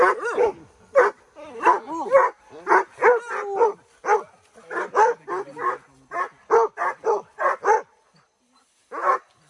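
Boar-hunting dogs barking and yelping in quick, repeated runs of calls, several a second, with a short lull near the end.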